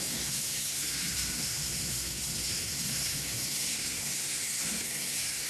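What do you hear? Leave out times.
Steady, loud hiss of air from an industrial edge-cutting sewing machine's pneumatic system as it runs.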